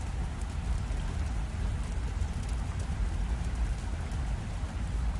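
Recorded fireplace ambience from the app: a dense, steady crackle of small pops over a low rumble.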